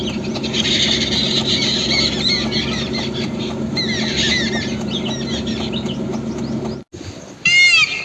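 Birds chirping over a steady low hum, which cuts off sharply about seven seconds in. Then Indian peafowl calling: three loud, arching cries about half a second apart near the end.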